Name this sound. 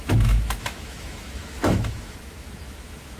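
wood striking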